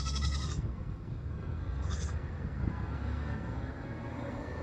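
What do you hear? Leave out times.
SDLG wheel loader's diesel engine working as it tips coke into a dump truck.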